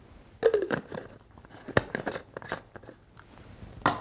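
Plastic blender cups and parts being handled and set down on the counter: a handful of light clicks and knocks, the sharpest about two seconds in and a last one near the end.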